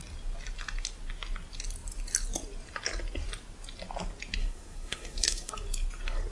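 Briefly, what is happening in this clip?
A person chewing a mouthful of chocolate chip cookie spread with Nutella, with many small, irregular wet mouth clicks and smacks.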